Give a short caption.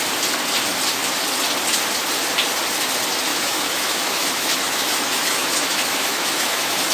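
Heavy tropical rain pouring steadily, an even hiss of rainfall dotted with the sharp taps of individual drops striking nearby surfaces.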